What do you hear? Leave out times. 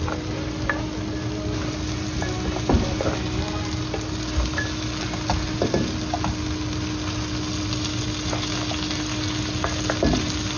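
Onion masala sizzling in a non-stick frying pan as fried rui fish pieces are set into it one by one, with scattered light knocks and taps in the pan.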